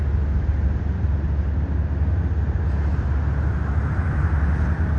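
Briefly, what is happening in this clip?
Steady low rumble with a hiss above it: continuous outdoor background noise with no distinct events.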